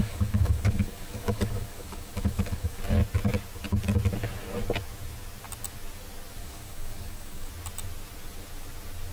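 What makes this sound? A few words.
keyboard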